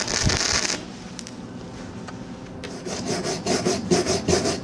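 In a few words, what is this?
welder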